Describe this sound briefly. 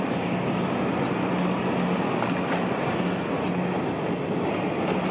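Kvaerner Fjellstrand Foilcat 35M high-speed ferry's gas turbines running at low power as it manoeuvres slowly alongside a pier to berth. A steady low hum sits under a broad rushing of churned water and wind.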